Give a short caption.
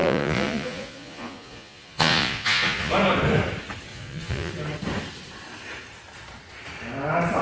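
Indistinct voices echoing in a large hall.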